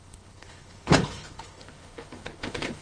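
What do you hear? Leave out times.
A door being handled.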